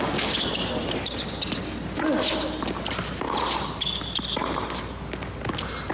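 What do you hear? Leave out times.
Tennis rally on a hard court.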